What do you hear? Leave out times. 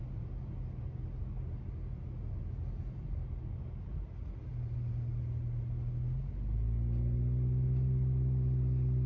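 Car engine running with steady road noise while driving, heard from inside the car.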